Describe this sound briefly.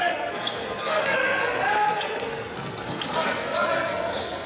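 Live sound of a basketball game in a gymnasium: a ball bouncing on the hardwood amid players' and spectators' voices, echoing in the large hall.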